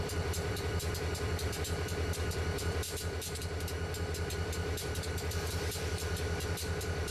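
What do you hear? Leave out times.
EMD GP40-2 locomotive's turbocharged 16-645 V16 diesel idling up close, a steady low engine note with a steady high whine over it.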